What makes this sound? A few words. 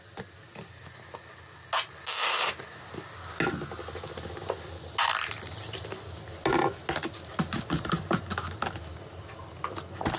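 pouring drinks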